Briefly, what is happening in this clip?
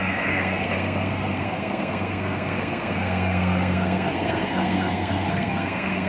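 Kubota rice combine harvester's diesel engine and machinery running steadily as it cuts through the field, a loud continuous hum that swells and eases slightly.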